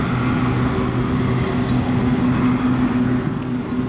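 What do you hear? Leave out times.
Twin outboard motors of a 24-foot Boston Whaler rescue boat running at speed, a steady engine hum over the rush of its wash and spray.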